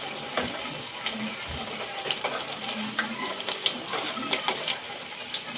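Batter fritters deep-frying in a steel kadai of hot oil: a faint sizzle broken by scattered small crackles and ticks, with the metal ladle now and then touching the pan.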